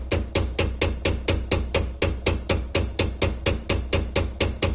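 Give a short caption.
Hammer blows on a straight punch driving at the 7mm dowel pin in a ZF six-speed's shifter linkage.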